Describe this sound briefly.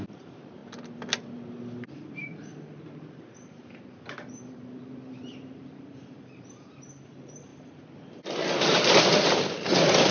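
Small birds chirping in short gliding calls.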